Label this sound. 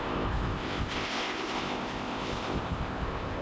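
surf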